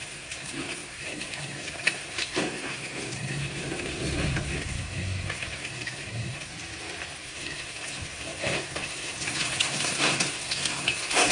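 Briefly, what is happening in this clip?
Food sizzling in hot oil in a metal wok while a metal spatula stirs it, with scattered clicks and scrapes of the spatula on the pan.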